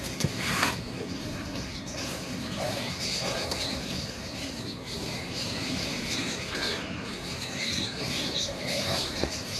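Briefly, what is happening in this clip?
Outdoor ambience.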